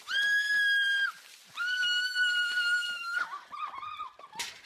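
A girl screaming as a bucket of ice water is poured over her: two long, high-pitched, held shrieks of a second or more each, then a weaker, shorter cry.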